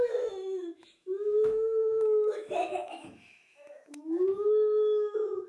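A child's voice making long, wordless howling calls, each drawn out for about a second, rising and then falling in pitch, several in a row.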